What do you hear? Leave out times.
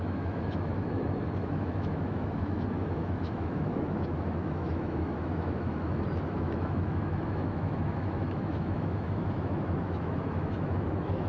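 Steady low rumble of diesel locomotives working in a rail yard, with a few faint light ticks over it.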